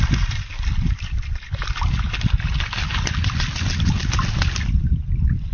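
Water splashing and crackling as a white domestic duck thrashes and bathes at the surface, stopping about a second before the end. A low rumble of wind on the microphone runs underneath.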